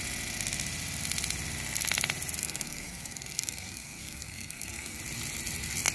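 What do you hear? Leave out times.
Bonfire of branches burning: a steady low roar with hiss over it, broken by a few sharp crackling pops of the burning wood.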